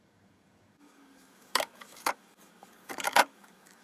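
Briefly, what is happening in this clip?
Packaging being handled: crinkling and rustling with many sharp clicks and taps.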